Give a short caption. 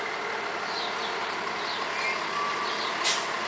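Steady drone of busy street traffic.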